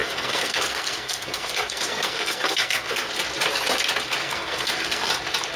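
Mahjong tiles clicking and clacking as they are drawn from the walls, knocked together and set down on the table, in a dense, irregular run of sharp clicks.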